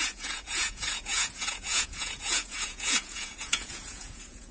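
Hand saw cutting through an oak branch with quick, regular back-and-forth strokes, about three to four a second. The strokes stop about three seconds in, and a single sharp snap follows.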